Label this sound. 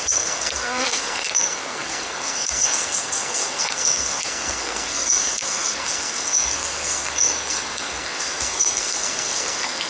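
insects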